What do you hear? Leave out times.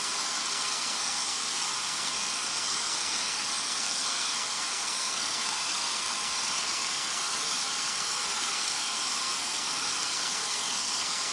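BK 117 rescue helicopter's twin turbines and main rotor running steadily at ground idle, a loud even turbine whine and rushing noise.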